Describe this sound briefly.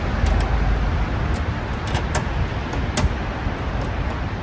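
Scattered sharp metallic clicks and taps of bolts being fitted through a stainless steel truck drop visor.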